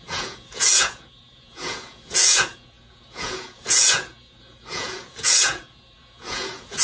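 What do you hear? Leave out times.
A man's forceful breathing in rhythm with two-handed kettlebell swings.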